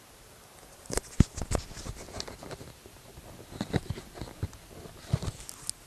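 Handling noise from a phone being moved and rubbed against cloth or a hand: knocks, scrapes and rustles in three short clusters, about a second in, about three and a half seconds in and about five seconds in, over a steady faint hiss.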